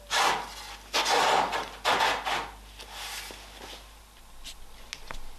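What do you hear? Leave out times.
Oak boards being handled on a wooden workbench as splined tread boards are fitted together and clamped: a string of separate wooden knocks, slides and scrapes.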